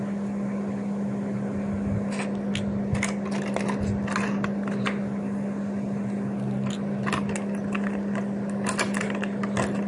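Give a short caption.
Small toy cars being handled and lifted out of a clear plastic blister tray: scattered clicks and short crinkles of plastic, in several clusters, over a steady low hum.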